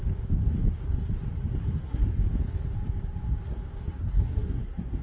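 Wind buffeting the microphone of a camera on a moving bicycle, a low rumble that rises and falls in gusts, with a faint steady hum beneath it.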